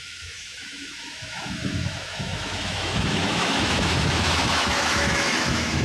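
A goods lorry passing close alongside a moving vehicle: a rush of engine and tyre noise that swells to a peak about three and a half seconds in and falls away near the end, over wind buffeting at an open window.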